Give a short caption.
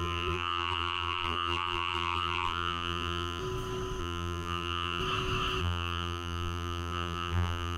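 Frogs croaking in rapid pulsing bursts.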